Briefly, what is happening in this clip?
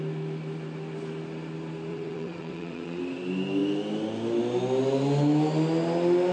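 Kawasaki ZRX1100's modified 130 PS inline-four engine on a chassis dynamometer during a power run. It runs steadily.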